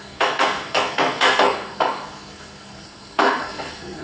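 Chalk tapping and scraping against a blackboard as words are written: a quick run of about six sharp strokes in the first two seconds, a pause, then a few more strokes near the end.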